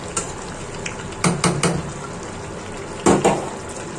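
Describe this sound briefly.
Chicken and potato curry sizzling in a steel kadai on a gas burner, with a steel ladle stirring and clinking sharply against the pan a dozen or so times.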